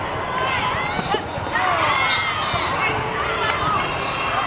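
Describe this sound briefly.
Busy indoor volleyball hall during a rally: many voices, balls being hit and bouncing, and several short squeaks from the court floor.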